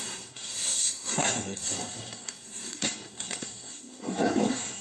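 Close handling noise from a hand against the phone's microphone: rubbing and knocks, with sharp clicks about one and a half seconds in and at three seconds, and a louder rub near the end.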